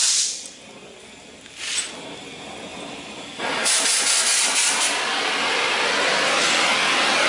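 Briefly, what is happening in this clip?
Oxy-fuel cutting torch with a circle-cutter attachment cutting steel plate.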